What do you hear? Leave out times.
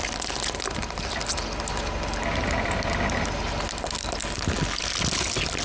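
Car tyre slowly rolling over objects on asphalt and crushing them, close-miked: runs of sharp cracks and crackling as plastic bottles and toys give way, in several short cut-together segments.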